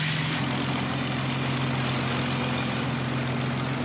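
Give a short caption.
Propeller aircraft engine running at high power.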